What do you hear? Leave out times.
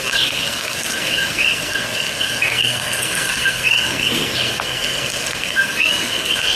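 A dense outdoor chorus of small animals calling, many short chirps over a steady high drone.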